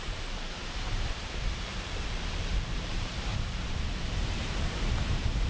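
A waterfall's rushing water: a loud, steady wash of noise with no break.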